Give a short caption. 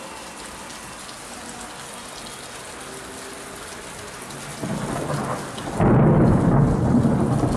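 Thunder over steady rain.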